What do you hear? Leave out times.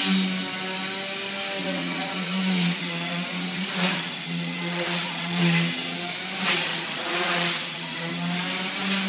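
Axe 100 SS brushless micro RC helicopter in flight: a steady buzzing rotor drone with a high motor whine, both wavering up and down in pitch as the throttle and tail motor work.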